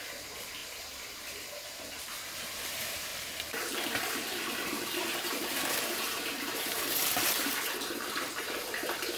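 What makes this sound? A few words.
water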